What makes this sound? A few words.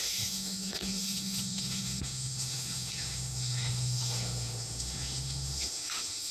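insects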